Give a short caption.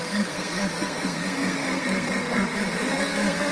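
Small 7.5 cc nitro engines of radio-controlled racing boats running: a steady, pulsing engine buzz.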